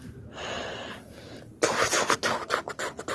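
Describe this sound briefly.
Close-up handling noise.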